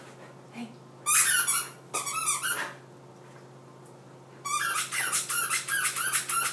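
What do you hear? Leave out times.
A squeaky toy squeaked over and over by a dog's chewing.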